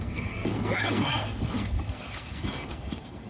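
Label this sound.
zipper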